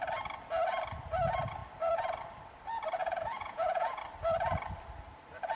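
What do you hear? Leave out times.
Shallow creek running over stones, a steady rush of water.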